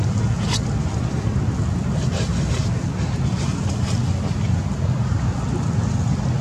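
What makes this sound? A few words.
background noise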